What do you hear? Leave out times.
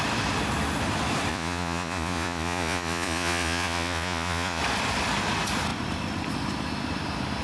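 City transit bus engine running as the bus drives by close at hand, a steady low rumble with traffic noise.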